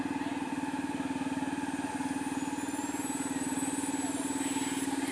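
Ride-on miniature train moving slowly with a steady engine drone. Near the end a hiss of steam from the small steam locomotive's cylinders joins in.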